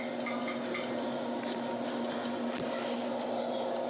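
Presto Pizzazz rotating pizza oven humming steadily as its motor turns the tray, with faint crackles from eggs frying on the pan and one sharp click a little under three seconds in.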